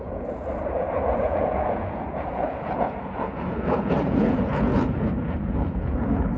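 Dassault Rafale's twin M88 jet engines passing overhead in a display: a loud rushing jet roar with a ragged crackle about halfway through, its tone dropping lower toward the end.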